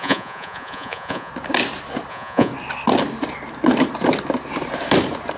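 A series of sharp plastic knocks and clicks from a ride-on toy car as its side door is swung open and a child climbs into the seat, the clearer knocks coming from about one and a half seconds in.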